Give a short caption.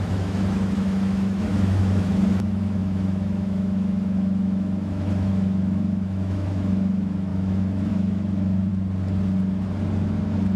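Marine diesel engines running with a steady low drone, over a wash of water and wind noise.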